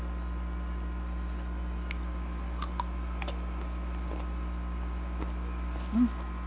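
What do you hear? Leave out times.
Air conditioner running with a steady hum.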